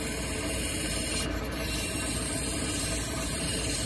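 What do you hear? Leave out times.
A plume agate stone held against the turning wheel of a cabochon grinding machine, grinding with a steady rasp over a low motor hum.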